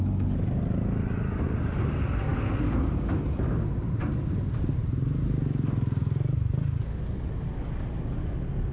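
Road traffic passing close: cars and small motorcycles going by with a steady, loud rumble of engines and tyres, one vehicle swelling louder about one and a half seconds in.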